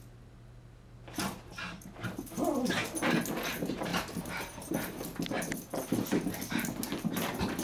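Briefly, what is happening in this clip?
Two Chihuahuas play-fighting, making dog noises and scuffling in irregular bursts.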